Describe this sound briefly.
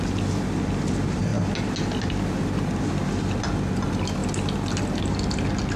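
Small clicks and taps of a glass funnel and beaker against a plastic bottle, with liquid pouring through the funnel into the bottle over a steady hiss.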